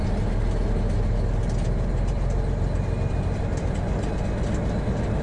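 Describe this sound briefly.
Peterbilt semi truck's diesel engine running under load as the truck pulls away and drives, heard from inside the cab, with a deep steady drone.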